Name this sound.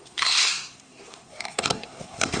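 toy launcher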